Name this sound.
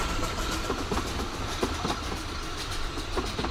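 steam train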